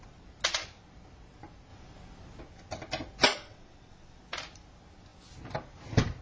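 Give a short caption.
Scattered sharp clicks and light knocks of metal pliers and small screws against a satellite receiver's metal chassis and circuit board as the screws are pulled out.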